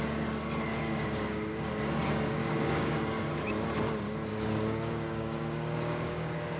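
Can-Am Maverick X3 side-by-side engine running at a steady, even pitch, with scattered light clicks and rattles.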